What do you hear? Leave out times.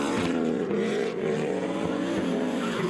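Turbocharged Subaru Impreza WRX STI rally car doing donuts: the engine is held at high revs with tyres squealing and skidding, its pitch dipping and climbing back again and again as the throttle is worked.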